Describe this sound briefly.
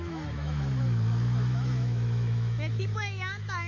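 Small motorcycle engine running hard under load, its pitch dipping and rising as the rear wheel spins and throws mud in a muddy ditch. Voices shout over it several times.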